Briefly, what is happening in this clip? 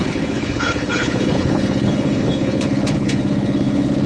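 Vehicle engine running steadily during a drive through town traffic.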